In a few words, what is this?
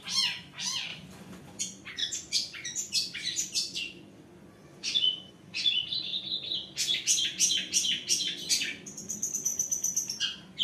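shrike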